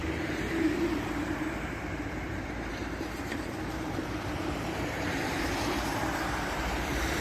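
City street traffic: cars driving past an intersection, a steady hum of tyres and engines that swells as a vehicle passes close about three quarters of the way through.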